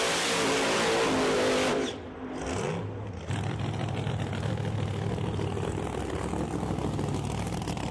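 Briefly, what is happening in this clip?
Supercharged drag-racing door cars' engines running at low revs with occasional revving.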